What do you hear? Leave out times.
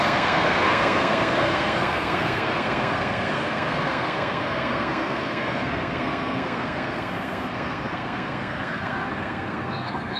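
Boeing 747-400 freighter's four turbofan engines on final approach, passing low overhead.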